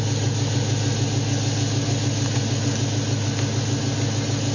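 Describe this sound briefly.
2004 Pontiac GTO's LS1 5.7-litre V8 breathing through long-tube headers, catless mid-pipes and a full aftermarket exhaust, idling steadily and loud at the tailpipes.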